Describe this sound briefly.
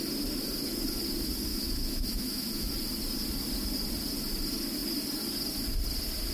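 Insects chirring in an unbroken high-pitched drone, over a steady low rumble.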